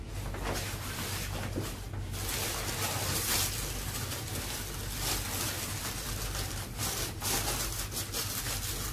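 Rustling of a blue wash bag for AC cleaning as it is handled, pulled up and fitted around a split-type air conditioner's indoor unit, over a low steady hum.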